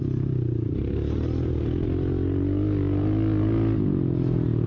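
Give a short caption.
Pit bike engine running as the bike is ridden, its revs rising and falling continuously.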